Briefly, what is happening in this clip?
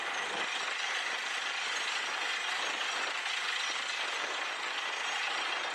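Truck-mounted borewell drilling rig drilling: a loud, steady rush of machinery noise.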